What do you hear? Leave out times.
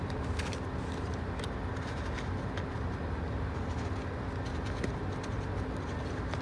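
Small clicks and light crinkles of hard plastic blister packaging and small metal screwdrivers being handled.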